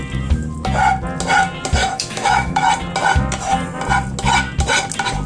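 Spoon scraping and knocking against a frying pan in quick repeated strokes, about two to three a second, as meatballs in tomato sauce are scraped out of the pan into the soup pot.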